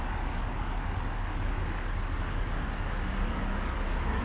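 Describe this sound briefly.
Road traffic: cars driving on an adjacent city road, a steady rush of tyre and engine noise.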